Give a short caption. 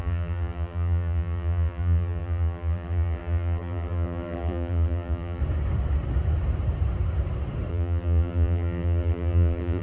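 Jet engines of a Southwest Airlines Boeing 737 at takeoff power as it rolls and lifts off.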